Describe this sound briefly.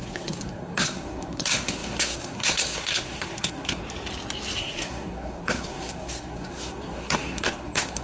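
Kershaw Camp 10 machete chopping a thin branch: many sharp blade strikes at an uneven pace, some in quick runs of several blows.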